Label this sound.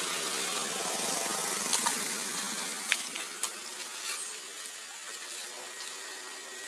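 rustling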